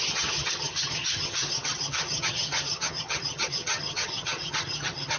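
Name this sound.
hand tool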